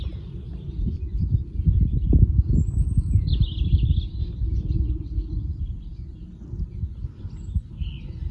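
Small birds chirping now and then over a gusting low rumble of wind on the microphone.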